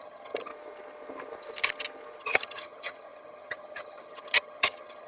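Light, scattered clicks and taps, about half a dozen, from a paintbrush and a card dress tag being handled on a tabletop, over a faint steady hum.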